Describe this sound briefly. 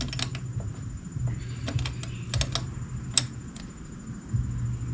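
Scattered light metallic clicks and taps of two 10 mm wrenches on a throttle cable's lock nut and adjuster barrel as the cable is tightened.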